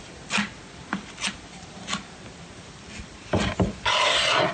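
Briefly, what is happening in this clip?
Metal palette knife scraping and pressing clay paste into a plastic printing cartridge: scattered clicks and short scrapes.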